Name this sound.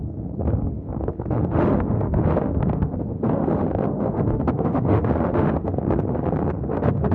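wind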